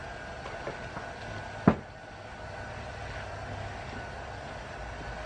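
A steady low background rumble with a faint steady whine over it, and one sharp knock about one and a half seconds in.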